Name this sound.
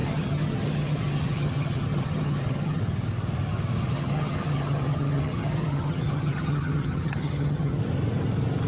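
vehicle engine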